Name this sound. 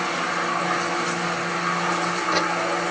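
pressure washer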